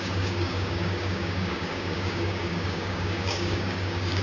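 Steady low hum in the room, with a few faint crackles of potato crisps being chewed about three and a half seconds in and again near the end.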